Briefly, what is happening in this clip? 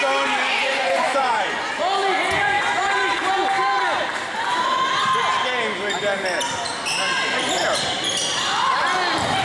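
Basketball game sounds in a gym: a basketball bouncing on the court among many overlapping voices of spectators and players calling out.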